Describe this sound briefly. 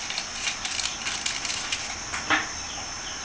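Insects, crickets by the sound of it, keeping up a steady high-pitched chirring drone, with a few scattered sharp little clicks over it.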